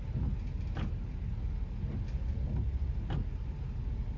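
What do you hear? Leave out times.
Steady low rumble of a car driving on a wet road, heard from inside the cabin. Over it.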